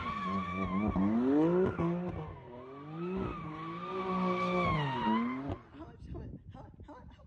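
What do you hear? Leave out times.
BMW M4 Competition's twin-turbo straight-six revving up and falling back again and again as the car drifts, with the rear tyres squealing in long held notes.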